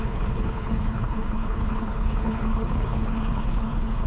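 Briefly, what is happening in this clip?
School bus's MaxxForce DT inline-six diesel engine running steadily.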